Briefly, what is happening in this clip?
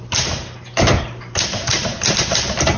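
1957 Olympia SM3 manual typewriter being typed on in quick bursts, keys and typebars clacking, with a few short pauses.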